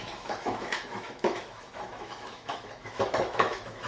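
Trading-card packs being opened and the cards handled and pulled apart: irregular short rustles and light clicks.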